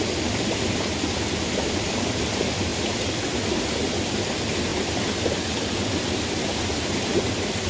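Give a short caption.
Steady sound of a rocky forest creek running.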